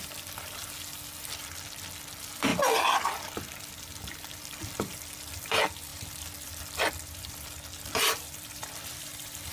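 Metal tongs stirring a hot pan of beef and broccoli in sauce: a few sharp clinks and scrapes against the pan, the loudest about two and a half seconds in, over a faint sizzle.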